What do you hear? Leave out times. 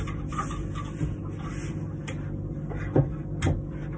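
Irregular small clicks, taps and scrapes of hand-assembling a small wooden table frame, with a few louder knocks here and there, over a steady low hum.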